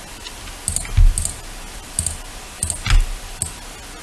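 Computer mouse buttons clicking, a dozen or so sharp clicks at irregular intervals of about half a second. Two louder clicks, about a second in and about three seconds in, come with a low knock.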